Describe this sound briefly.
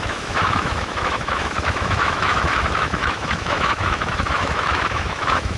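Motorcycle on the move: a steady run of engine and road noise, with wind buffeting the microphone as a fluctuating low rumble.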